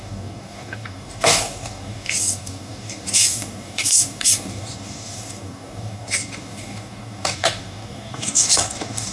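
Apple Pencil Pro's card box and plastic tray being handled and opened by hand: a sharp click about a second in, then a series of short scrapes and rustles of card and plastic, over a faint steady low hum.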